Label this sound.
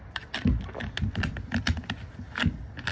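plastic bottle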